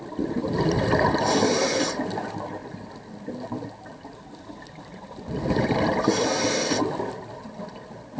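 Scuba diver's exhaled breath bubbling out of the regulator underwater, two breaths about five seconds apart, each a gurgling rush of bubbles that fades away.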